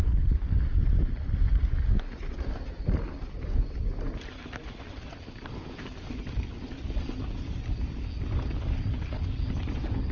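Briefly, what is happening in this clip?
Mountain bike descending a dirt singletrack heard from a handlebar-mounted camera: wind rushing over the microphone, tyres on dirt and the bike rattling over small bumps.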